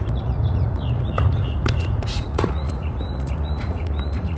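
Tennis ball struck by rackets and bouncing on a hard court during a rally: a few sharp pops, the loudest about two and a half seconds in.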